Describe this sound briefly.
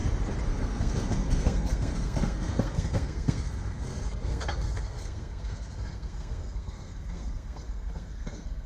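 Open-top freight wagons of an MRS freight train rolling past close by: a heavy steady rumble with sharp, irregular clacks as the wheels cross rail joints.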